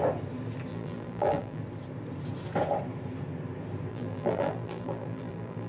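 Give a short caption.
Dishes and cutlery clinking and knocking off and on during food preparation, over a steady low hum.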